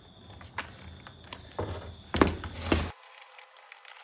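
Small metal and plastic parts of a Stihl 036 chainsaw being handled as the carburettor is fitted back in place: a handful of short, sharp clicks and light knocks, spread over the first three seconds.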